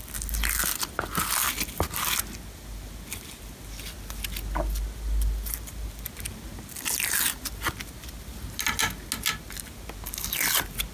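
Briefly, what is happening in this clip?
Hands working foam-bead craft pieces, piped clay and slime in a glass tray: crackling, crinkly tearing and sticky clicks in scattered bursts.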